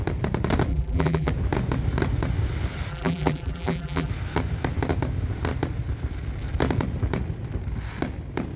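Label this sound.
fireworks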